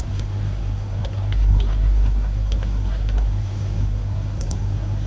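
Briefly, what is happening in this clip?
Sparse computer keyboard typing: scattered keystrokes as a username and password are entered, over a steady electrical hum.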